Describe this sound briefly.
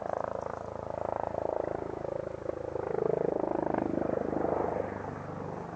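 Airbus H145M military helicopter flying past.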